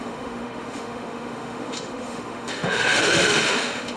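A plate of tortilla pizza handled on the countertop: about a second of scraping noise near the end, over a steady low hum.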